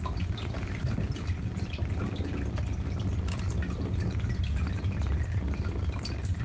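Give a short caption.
Soft, wet clicking and smacking of nursing kittens suckling, with a few sharper ticks, over a low steady rumble.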